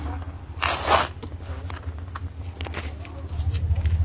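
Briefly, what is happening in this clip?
Masking tape being pulled and torn off a freshly spray-painted model locomotive body, in short ripping strokes.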